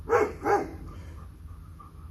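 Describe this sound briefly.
Dog barking in play: short, fairly high barks in quick runs, about twenty in all.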